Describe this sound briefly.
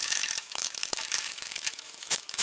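Steel exhaust pipe and glass-pack muffler knocking against the chassis and engine as it is offered up and bolted on: a string of irregular sharp metal clinks and rattles.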